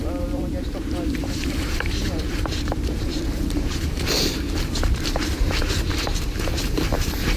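Footsteps on a wet gravel path covered with fallen leaves, a quick run of crunching steps, with one louder crunch about halfway through.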